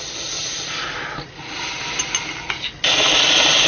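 Hit from a glass water bong: a hissing rush of air drawn through the bong in two pulls, then a much louder, steady draw starting suddenly about three seconds in.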